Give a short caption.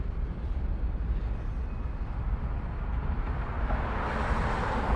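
Norfolk Southern freight train of tank cars rolling slowly over a railroad bridge, a low steady rumble of wheels on rail.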